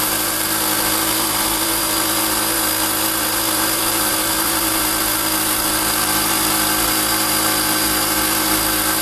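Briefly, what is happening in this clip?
Small 12-volt 300 psi portable air compressor running steadily, its motor and piston pump giving an even hum over a bright hiss as it inflates a balloon.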